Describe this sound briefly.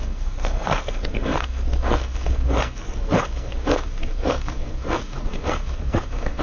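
Close-miked crunching of matcha-dusted shaved ice as it is bitten and chewed.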